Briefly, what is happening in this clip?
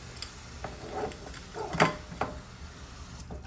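Water from a sink sprayer hose spraying and splashing inside a plastic tub as it is rinsed out, over the running faucet.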